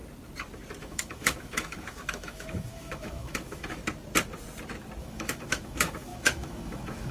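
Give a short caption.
Scattered small clicks and taps from the casing of a Samsung ML-1660 laser printer being handled during disassembly, plastic and sheet-metal parts knocking as hands work at the side panel.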